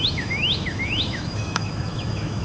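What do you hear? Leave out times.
Birds calling: several runs of quick rising chirps, four to six in a row, over a steady high-pitched tone and a low hum.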